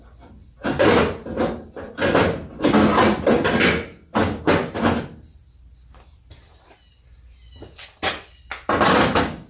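Handling noise from work at the back of a car body: a series of short scraping and knocking bursts, with a quieter gap in the middle.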